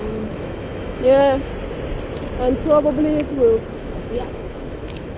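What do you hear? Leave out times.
A woman talking in short phrases with pauses, over a steady background noise.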